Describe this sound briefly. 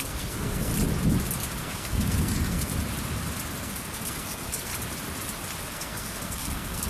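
Steady heavy rain hiss with rolling thunder.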